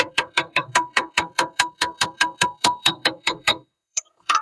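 Rapid hammer blows on steel, about five a second with a metallic ring, for nearly four seconds, then two more strikes near the end.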